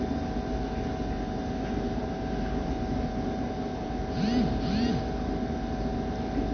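Chopped onions and curry leaves frying in oil in a pan: a steady low sizzle with a hum under it. About four seconds in come two short chirps, each rising then falling in pitch, about half a second apart.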